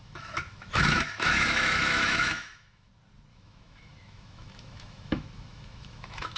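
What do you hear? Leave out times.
Cordless reciprocating saw cutting 1.2 mm hollow steel section.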